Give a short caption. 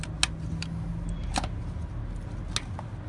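Scattered clicks and knocks of hard plastic and metal parts being handled while a trailer light is fitted into its rubber grommet.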